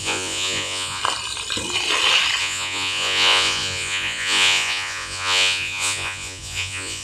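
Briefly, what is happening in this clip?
Country-chicken pieces sizzling in hot oil in a nonstick kadai while a perforated spatula stirs and turns them, scraping against the pan.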